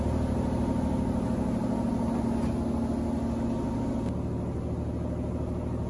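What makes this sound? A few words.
boat engine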